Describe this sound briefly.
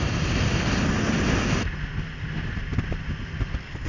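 KNRM lifeboat running at speed through choppy water.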